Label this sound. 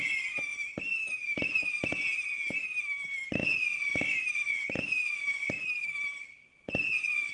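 firework cake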